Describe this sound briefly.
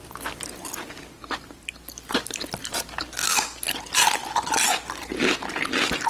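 Two people chewing and crunching boneless fried chicken wings and celery close to the microphone, with many irregular sharp bites and crunches.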